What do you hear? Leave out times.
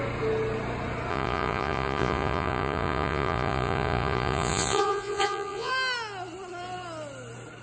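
Stationary New York City Subway train humming steadily at the platform.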